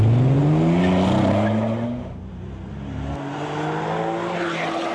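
Amphibious car's engine accelerating hard, its pitch climbing for about two seconds. It then dips and eases off, and climbs again more slowly.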